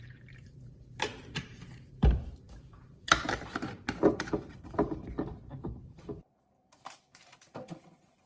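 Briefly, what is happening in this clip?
Kitchen handling sounds while filling and organizing a refrigerator: a run of knocks and clicks as containers and items are moved and set down.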